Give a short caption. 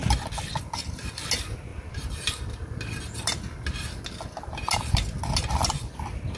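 A metal ladle stirring buttermilk soup in a metal pot, clinking and scraping against the pot, and ladling the soup up and pouring it back.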